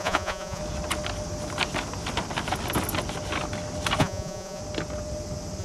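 Stiff paper shopping bag rustling and crackling as a leather tote is drawn out of it: a quick run of crinkles and clicks for a few seconds, then quiet handling.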